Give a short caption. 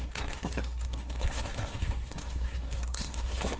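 Foil trading-card packs crinkling and rustling as they are pulled out of a cardboard box and stacked by hand, over a steady low hum.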